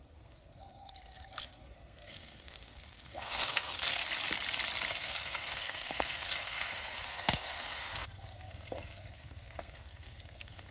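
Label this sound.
frying oil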